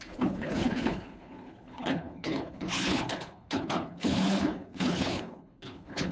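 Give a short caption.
Cordless drill/driver running in many short bursts as it backs screws out of the aluminum sheet-metal housing of a walk-in cooler evaporator, with thunks from the metal.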